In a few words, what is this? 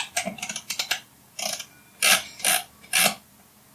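computer clicks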